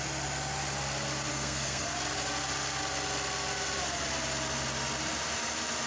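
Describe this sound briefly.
Diesel engines of a CAT 305.5E2 mini excavator and a dump truck running steadily.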